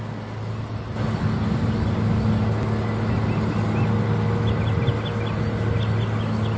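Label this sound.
tractor engine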